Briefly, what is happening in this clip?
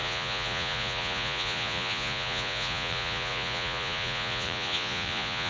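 Steady hiss of falling rain.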